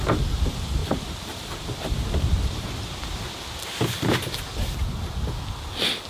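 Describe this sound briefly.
Wind rumbling on the microphone, with a few light knocks scattered through it.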